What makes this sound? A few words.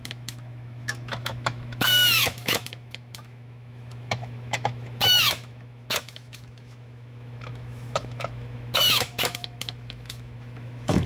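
electric screwdriver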